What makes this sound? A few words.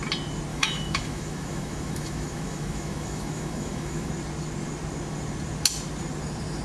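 hand tools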